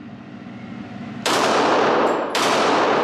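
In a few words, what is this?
pistol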